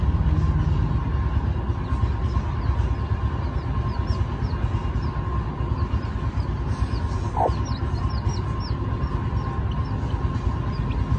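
Young chicks peeping: short, high, falling chirps, scattered at first and coming in quicker runs about six and a half seconds in and again near the end, over a steady low rumble.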